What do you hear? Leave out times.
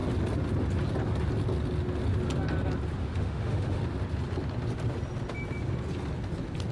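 City street ambience.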